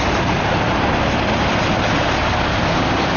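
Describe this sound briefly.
Steady wind rumbling on the microphone over the wash of small waves on a pebble and rock shore.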